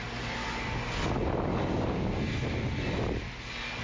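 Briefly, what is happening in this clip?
Residential heat pump outdoor units running in heating mode: a steady compressor hum under the rushing air of the condenser fan, the air noise swelling and fading several times.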